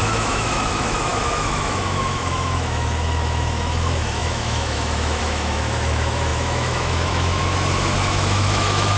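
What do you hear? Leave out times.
Motorcycle engine running at low road speed, heard from on board, with a steady low hum.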